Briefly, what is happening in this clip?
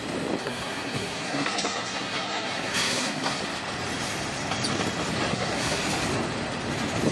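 Freight cars (covered hoppers and tank cars) of a passing manifest freight train rolling by: a continuous rumble of steel wheels on the rails, heavier at times, with sharp knocks now and then as the wheels clack over the track.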